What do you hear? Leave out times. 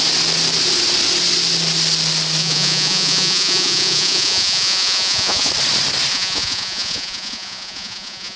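Nautique wakeboard boat's inboard engine running steadily at towing speed, with wind and rushing water.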